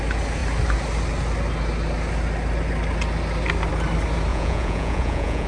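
Steady low rumble of vehicles on the road, with a few faint clicks.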